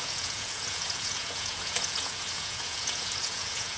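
Chicken thigh frying in sesame oil in a frying pan: a steady sizzle with a few small pops.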